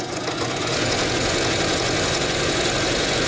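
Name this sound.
sewing machine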